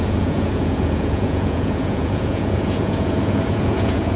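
Interior running noise of a Scania OmniCity single-deck bus on the move: a steady diesel engine drone with road noise, heard from a passenger seat, and one faint click about three seconds in.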